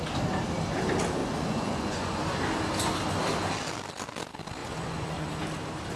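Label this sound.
subway train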